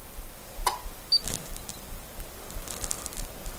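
A single faint click about half a second in, over low steady room noise.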